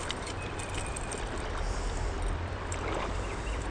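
Wind rumbling on the microphone over the steady wash of stream water, with faint handling noises from a trout being worked out of a landing net. A faint row of short high chirps comes in during the second half.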